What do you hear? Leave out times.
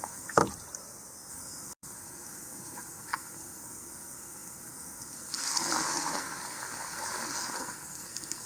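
A wooden canoe paddle working the water as a solo canoe is started and stopped: two stretches of rushing, splashing water as the blade pulls and brakes, with a few sharp knocks in between.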